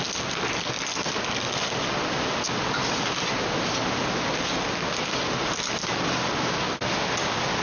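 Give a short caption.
Aluminium foil crinkling and rustling in irregular bursts as it is gathered and wrapped tightly around a head of garlic.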